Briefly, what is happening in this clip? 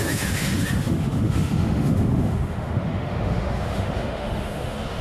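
Wind buffeting the microphone, with an XTM Rail 1/8-scale brushless RC buggy driving on loose sand.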